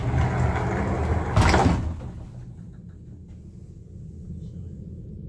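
Wooden wardrobe door being opened: a rushing scrape of about a second and a half, ending in a sharp knock about one and a half seconds in.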